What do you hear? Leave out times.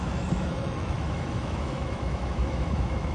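Train running on nearby tracks: a steady low rumble.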